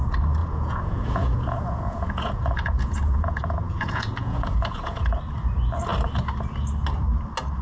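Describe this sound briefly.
Scattered light metallic clicks and clinks from hand-work with metal parts and tools around a quad's front sprocket and chain, over a low steady rumble.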